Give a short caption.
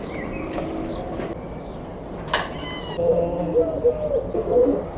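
Backyard ambience with small birds chirping.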